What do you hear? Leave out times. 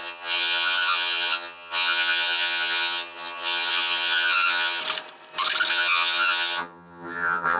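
Sandpaper on a sanding block rubbing back and forth on the edge of a model rocket engine mount's centering ring, sanding it down so the tight mount will fit the body tube.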